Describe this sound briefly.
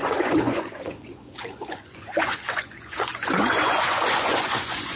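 Shallow river water sloshing, splashing and trickling in irregular bursts as an improvised sieve, a stove grate covered with mesh, is swept through the water at the grassy bank and lifted out to drain while sieving for shrimp.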